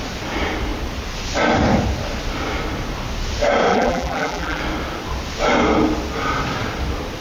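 A man breathing hard under exertion, a short forceful exhale about every two seconds, one with each squat.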